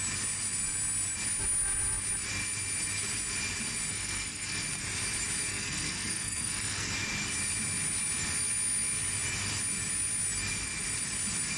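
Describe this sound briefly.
Loud, steady machinery noise: a continuous drone with a low hum and a high, unchanging whine.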